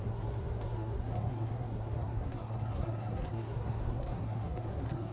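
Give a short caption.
Steady road and engine noise heard inside a moving truck's cab: a low drone with a hiss over it.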